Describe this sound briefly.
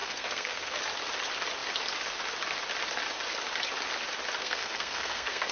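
Heavy rain falling hard: a steady dense hiss with scattered sharper drops.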